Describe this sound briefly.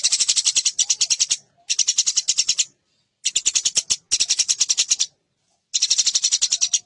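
Eurasian tree sparrow chattering.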